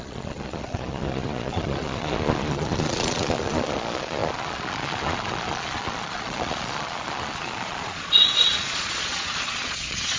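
Street traffic noise: a steady rumble of passing vehicles, with a short high-pitched tone about eight and a half seconds in. The noise cuts off suddenly near the end.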